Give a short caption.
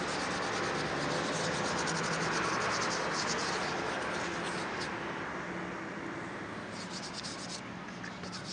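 Plastic brush scrubbing soapy water around the bead of a scooter rear tyre (Maxxis S98 Plus) on its rim: steady scratchy rubbing with quick strokes. The soapy water is brushed on to check the freshly mounted tyre's bead for air leaks.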